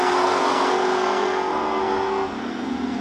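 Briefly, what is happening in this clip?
Two Super Pro drag cars, one of them a first-generation Camaro, launching at full throttle and running hard down the strip.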